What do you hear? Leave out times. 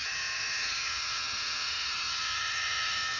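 Cordless electric hair clippers buzzing steadily as they cut a boy's short hair, the pitch shifting slightly now and then.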